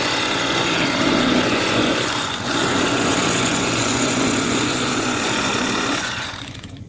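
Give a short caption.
Electric fillet knife running as it saws through a walleye, cutting the fillet off along the backbone.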